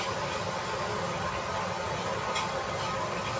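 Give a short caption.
Steady sizzling hiss of food frying in oil on the stove, with a few sharp clicks now and then.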